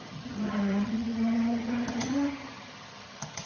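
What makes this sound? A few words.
mouse click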